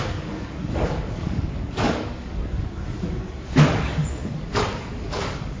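Market-hall background: a steady low rumble with a string of sharp knocks and clatters, about one a second and irregularly spaced, the loudest about three seconds in.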